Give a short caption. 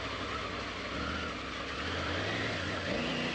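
Motorcycle engine running at low speed.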